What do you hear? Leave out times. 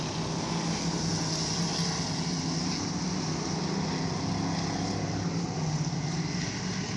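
Several full-bodied dirt-track race cars running laps on a clay oval, their engines loud and steady.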